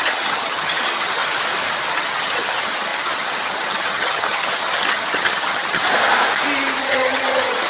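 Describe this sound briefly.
Steady rushing of a waterfall: an even, unbroken hiss of falling water, with a few light clicks.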